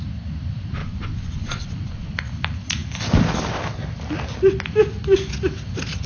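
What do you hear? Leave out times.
Paper being handled and torn by hand: a run of crinkles, rips and small clicks.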